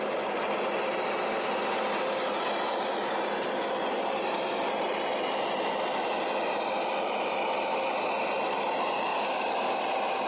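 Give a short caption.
Hydraulic pump and motors of a radio-controlled Liebherr R970 SME excavator model running steadily as the grapple and boom work.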